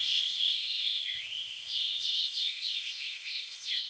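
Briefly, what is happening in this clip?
Small songbirds chirping and twittering: many short calls and quick up-and-down glides.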